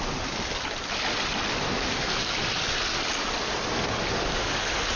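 Wind and sea aboard a sailboat under way offshore. A steady low rush of wind on the microphone runs under water swishing past, which swells up a few times.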